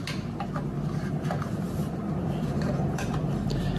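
A few faint, sharp plastic clicks as the retaining ring is pressed into the Triumph Thruxton R's Monza gas cap housing, its tabs clicking into place in the lock. The clearest click comes about three seconds in.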